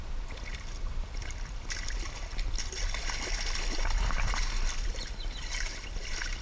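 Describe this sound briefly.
Water splashing as an arrow-shot common carp thrashes at the surface on the bowfishing line.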